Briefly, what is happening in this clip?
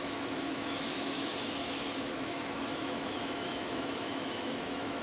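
Portable ventilation fan running with a steady whir and a constant hum.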